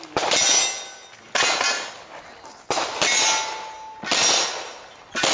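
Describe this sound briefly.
Handgun shots fired in rapid pairs and short strings with brief pauses between, each crack echoing briefly. In the latter half a steel target rings after being hit.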